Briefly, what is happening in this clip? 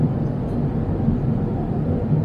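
Steady jet airliner cabin noise at cruise: the constant low rumble of the jet engines and rushing air heard from a window seat.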